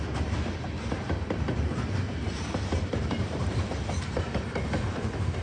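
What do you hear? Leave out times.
Loaded coal hopper cars rolling past, their wheels clacking over the rail joints in quick irregular clicks over a steady low rumble.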